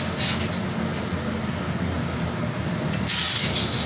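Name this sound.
water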